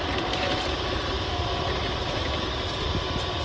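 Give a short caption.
Large-scale garden model freight train running: a steady rumble of the hopper cars rolling along the track.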